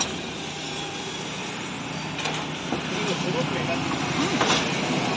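Steady roadside traffic noise, with faint voices of people talking nearby.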